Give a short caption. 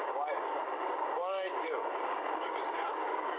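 Indistinct, muffled voices under a steady loud hiss, with a thin, tinny sound and no low end; the words cannot be made out.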